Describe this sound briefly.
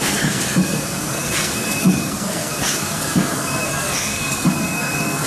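Fully automatic rotary-index screen printing machine and its feed conveyor running.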